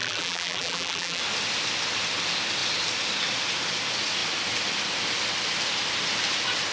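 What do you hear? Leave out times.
Rain pouring down steadily onto wet concrete, an even unbroken hiss.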